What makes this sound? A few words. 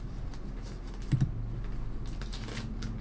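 computer keyboard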